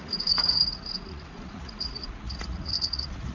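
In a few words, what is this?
insect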